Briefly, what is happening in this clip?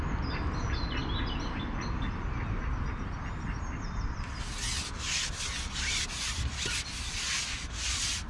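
Songbirds singing on and off.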